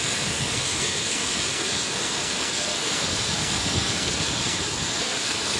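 Muddy floodwater rushing down a swollen stream, a steady roar with wind buffeting the microphone.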